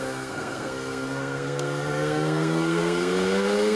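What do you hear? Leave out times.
Twin-cylinder two-stroke engine of a Lambretta TargaTwin 275cc scooter under way, its pitch rising as it accelerates.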